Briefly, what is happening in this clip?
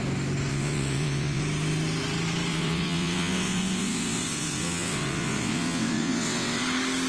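Hot farm pulling tractor's turbocharged diesel engine running wide open under load.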